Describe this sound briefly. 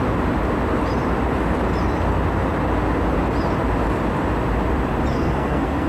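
Steady outdoor background hiss, with a few faint, short high chirps scattered through it.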